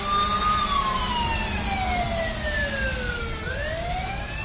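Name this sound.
siren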